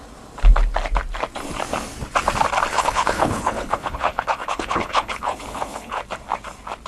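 Tasting glass set down on the table with a soft knock about a second in, then a run of faint, quick wet smacks of lips and tongue as a sip of undiluted cask-strength whiskey is worked around the mouth.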